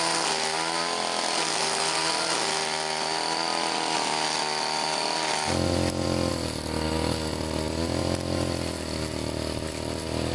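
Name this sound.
brush cutter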